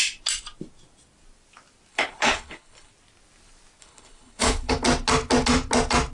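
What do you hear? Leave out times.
Restored antique rim lock being worked by hand: runs of sharp metallic clicks and snaps from its bolt and lever mechanism as the key is turned and the bolt thrown back and forth.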